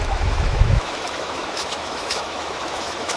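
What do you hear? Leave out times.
Steady rush of running water from a stream, with scattered small clicks and scrapes from jicama tubers being handled and peeled with a knife.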